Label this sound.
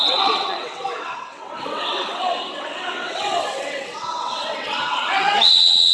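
whistle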